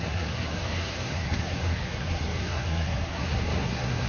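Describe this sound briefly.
Low, steady engine rumble of a motor vehicle running.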